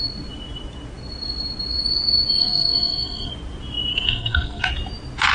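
Computer keyboard keystrokes: a few light taps, then a quick run of typing near the end, over a faint high thin tone.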